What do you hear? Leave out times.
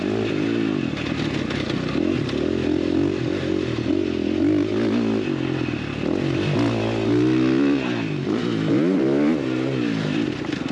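Motocross bike engine heard up close from the bike, revving hard and easing off over and over, its pitch climbing and dropping repeatedly as the throttle opens and closes.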